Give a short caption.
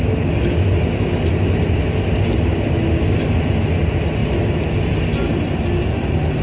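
Road and engine noise from a moving road vehicle, heard from inside: a steady low rumble with a hum that wavers slightly in pitch.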